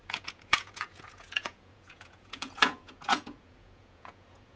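Plastic clicks and clacks of a Technics RS-X520 double cassette deck's cassette doors being opened and shut and a cassette being handled. There are about half a dozen short, sharp clicks, the loudest pair about three seconds in.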